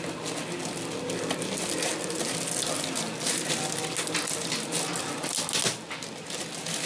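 Clear plastic wrapping crinkling and crackling in irregular bursts as hands pull it off a computer power supply, with the loudest crackles in a quick cluster near the end.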